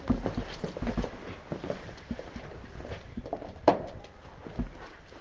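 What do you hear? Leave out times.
Drinking glass and small objects handled on a paper board on a wooden floor.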